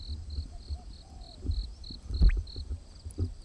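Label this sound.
insect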